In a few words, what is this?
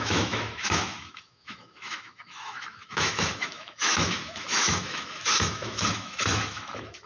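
punching bag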